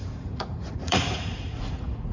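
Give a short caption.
Scattered sharp plastic clicks and knocks as a thin flat-blade screwdriver and fingers pry back the plastic locator lugs that hold a Peugeot 207's air-con condenser at the top, working each clip free one side at a time.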